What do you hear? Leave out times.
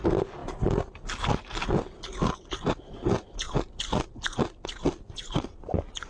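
Hard and crushed ice being bitten and chewed.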